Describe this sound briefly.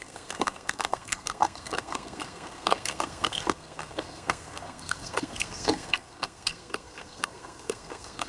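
Close-miked eating sounds: several people chewing braised pigs' feet (jokbal), a dense, irregular run of wet smacks and short clicks.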